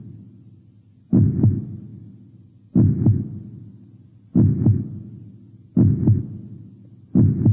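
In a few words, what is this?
thump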